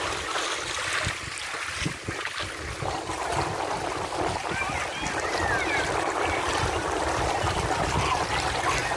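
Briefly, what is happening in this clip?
Shoreline ambience of the bay: a steady wash of small waves on the shore.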